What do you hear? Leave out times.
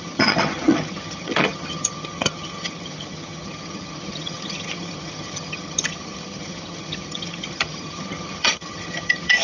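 Kitchen utensils and dishes being handled: scattered sharp clicks and clinks.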